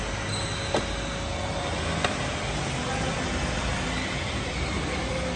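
Makita 40Vmax VC010G cordless upright vacuum cleaner running steadily as it is pushed over a concrete floor. Two sharp clicks, about a second and about two seconds in.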